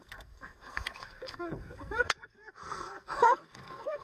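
Excited human voices, wordless exclamations rather than sentences, loudest about three and a half seconds in, with a sharp click a little past two seconds and a low rumble underneath.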